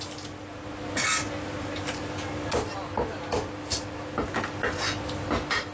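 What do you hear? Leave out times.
Heavy Chinese cleaver chopping a bone-in boiled chicken on a thick round wooden chopping block: a long series of sharp knocks at an uneven pace, at times several strokes in quick succession.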